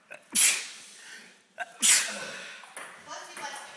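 A person sneezing twice, about a second and a half apart; each sneeze is loud and sudden.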